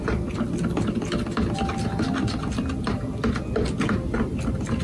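A spoon stirring a glue-and-water pouring medium in a plastic cup, with irregular clicks and scrapes against the cup's sides. A few louder knocks come about three to four seconds in.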